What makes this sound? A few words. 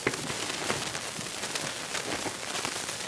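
microphone noise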